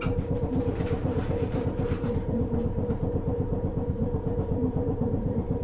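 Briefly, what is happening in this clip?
Onboard sound of Sapporo streetcar M100-type car M101: a steady hum over a fast, even low chugging from the car's machinery.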